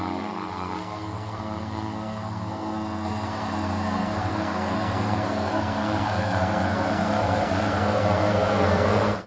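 Archer electric eVTOL aircraft in flight, its many electric propellers making a steady hum of several layered tones that grows louder as it approaches. The sound cuts off abruptly about nine seconds in.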